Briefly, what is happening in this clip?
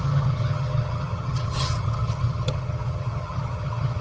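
Snowmobile engines running: a steady idle underneath.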